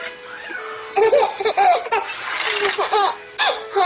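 Babies laughing in a string of short, high bursts, starting about a second in.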